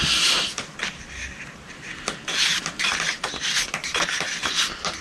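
Sheets of paper being handled and laid down: faint rustling with scattered soft taps and ticks, picking up from a little past two seconds in.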